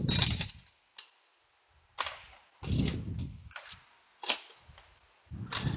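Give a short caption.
Metal sockets and hand tools clinking and clattering as they are handled and set down: a string of sharp clicks and clanks with short pauses between.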